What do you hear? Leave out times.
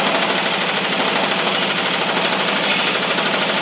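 Vibrating screen trial-running with no load: a steady mechanical rattle and hum of the shaking steel frame and wire-mesh deck on its coil springs.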